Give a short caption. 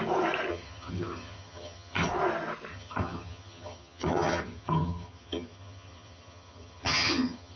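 Slotted spatula stirring and scraping a thick frying tomato stew in a nonstick pan. It makes irregular short scrapes and knocks against the pan.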